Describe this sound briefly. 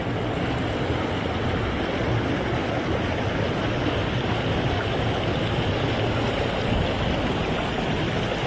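Small creek cascading down rock ledges into pools: steady rushing, splashing water.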